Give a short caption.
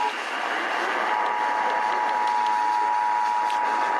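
The Emergency Alert System attention signal, two steady tones sounding together just under 1 kHz, played through a portable AM radio's speaker over static hiss.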